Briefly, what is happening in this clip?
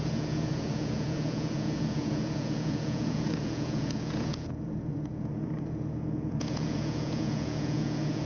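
Steady mechanical hum with a low drone.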